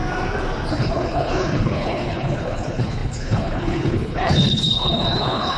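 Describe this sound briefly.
A basketball bouncing on a hardwood gym floor, with indistinct shouting and chatter from players and spectators echoing in a large hall.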